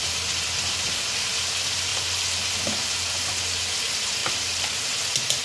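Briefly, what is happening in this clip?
Chicken frying in a pan: a steady sizzle.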